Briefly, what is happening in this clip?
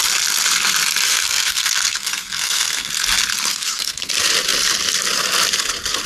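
Bee smoker being lit and worked by hand.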